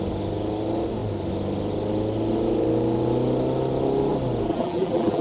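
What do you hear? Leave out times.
Car engine and road noise heard from inside the cabin while driving on a highway.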